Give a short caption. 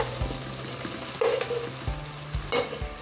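Onions and bell pepper strips sizzling in a hot metal pot as cubes of browned beef tenderloin are tipped in and stirred, with a string of sharp knocks against the pot, each ringing briefly.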